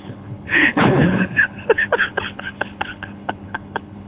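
A woman giggling: a breathy burst of laughter about half a second in, trailing off into short quick pulses that fade away.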